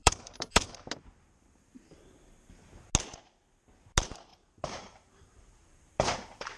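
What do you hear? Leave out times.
Handgun shots fired from inside a car's cabin, about fifteen in irregular pairs and short strings with pauses between.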